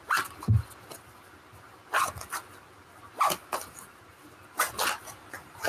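A tarot deck being shuffled by hand: a string of short, separate card-slapping sounds, most in pairs, about every second or so, with a soft thump about half a second in.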